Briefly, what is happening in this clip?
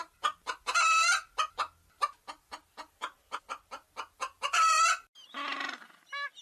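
A flock of hens clucking in a quick run of short clucks, with two louder drawn-out calls among them.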